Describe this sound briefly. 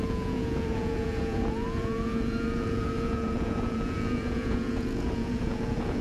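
Motorcycle engine running at a steady speed under rushing wind noise.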